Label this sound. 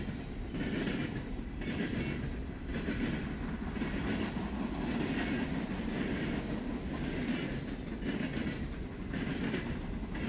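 freight train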